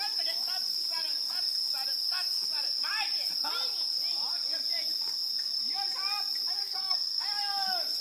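Night insect chorus: a steady, unbroken high-pitched trill, with faint voices talking in the background.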